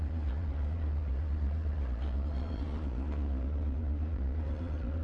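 The Skunk Train running along the track, heard from aboard: a loud, steady low rumble that does not let up.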